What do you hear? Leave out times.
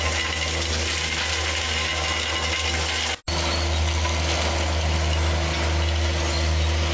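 Fatra railway vacuum track-cleaning machine running, its engine and suction making a steady, heavy drone.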